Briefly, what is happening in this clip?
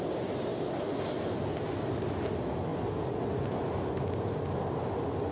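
Subway train running through the station.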